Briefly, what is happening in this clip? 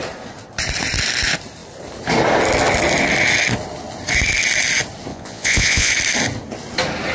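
Stick (arc) welding.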